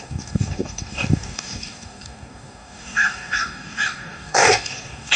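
Animal sounds: three short cawing calls in quick succession about three seconds in, then a loud, harsh hacking noise near the end, which the owner takes for a dog choking on a rock.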